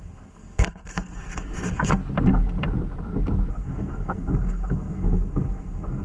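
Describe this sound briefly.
Water sloshing against a fishing kayak's plastic hull, with small knocks and clicks from the boat and gear.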